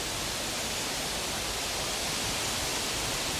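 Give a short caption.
Steady outdoor hiss with a low rumble underneath, even in level throughout.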